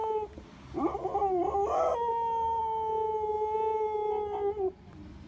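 Siberian husky howling: one howl trails off about half a second in, then a new howl rises and is held long and fairly level until it stops about five seconds in.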